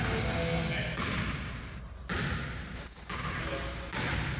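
Basketball bouncing on a hardwood gym floor, the thuds echoing through a large hall, with distant players' voices calling out. A brief high squeak comes about three seconds in.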